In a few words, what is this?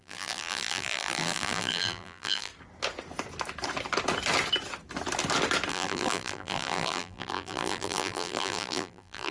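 plastic bag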